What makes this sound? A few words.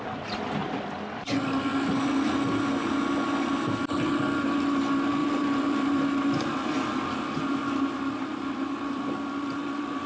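boat engine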